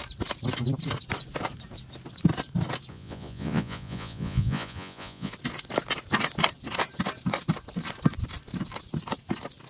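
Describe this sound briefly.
Shovel scraping and scooping stony soil and embers around a tin can set in the ground, giving many irregular crunches and scrapes of gravel and dirt.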